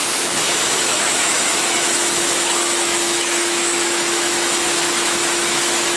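Loud, steady factory machinery noise, an even rushing sound, with a steady hum joining about one and a half seconds in.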